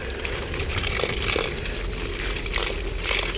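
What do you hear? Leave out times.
A garden hose spray nozzle jets water onto the plastic body of an iRobot Looj gutter-cleaning robot, with steady spraying and splashing as gutter grime is rinsed off.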